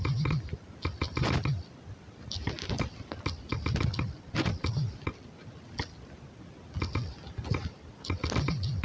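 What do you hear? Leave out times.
Typing on a smartphone's on-screen keyboard: faint, quick taps in irregular bursts separated by short pauses.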